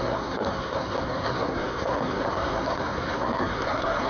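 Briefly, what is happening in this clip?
A flatbed pickup truck rolling slowly across a gravel yard, its tyres crunching and crackling on the gravel. The crunching grows louder as the truck comes close.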